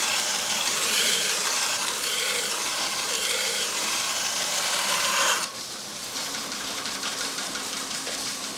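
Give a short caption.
Large motor-driven grinding wheel turning with a steady hum.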